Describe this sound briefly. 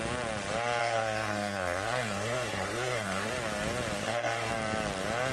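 Old two-stroke chainsaw at full throttle ripping a damar log lengthwise into boards, its engine pitch wavering as the chain cuts.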